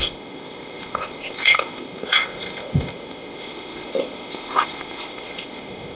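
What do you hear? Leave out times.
Eating at a table: a metal spoon clinking against a white enamel pot, with soft chewing between the clinks.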